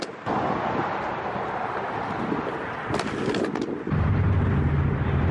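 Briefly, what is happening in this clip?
Skate wheels rolling and rattling over brick pavers and concrete, with several sharp clacks of wheels or frames hitting the ground.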